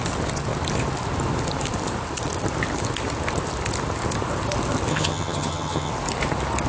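Wood fire crackling: sharp, irregular pops over a low steady rumble, the loudest pop a little under three seconds in.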